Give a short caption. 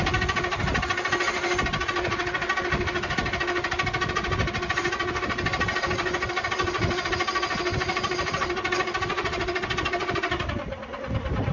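Gouge cutting into wood spinning on a lathe, giving a steady, pitched scraping whine.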